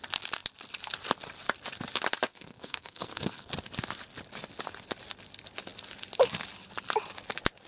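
Bubble-wrap packaging crinkling and tearing as it is pulled apart by hand, a dense run of irregular sharp crackles.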